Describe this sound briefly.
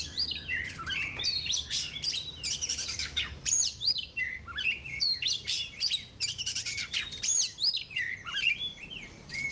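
Many caged songbirds chirping and whistling at once, with quick overlapping rising and falling whistles and chips.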